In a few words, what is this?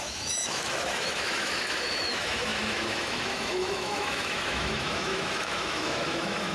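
RC dozer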